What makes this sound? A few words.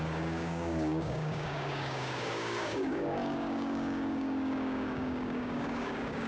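car engine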